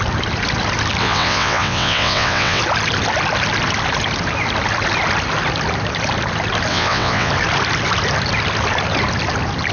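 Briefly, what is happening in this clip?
Water lapping and trickling at the river's edge, with small splashes throughout. Underneath runs a steady low hum from the passing cruise ship.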